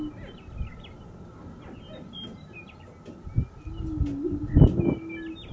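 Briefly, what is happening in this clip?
Male greater prairie chickens booming.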